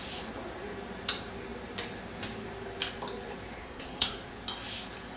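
A string of about seven sharp, irregularly spaced clicks, with a short soft hiss near the start and another near the end.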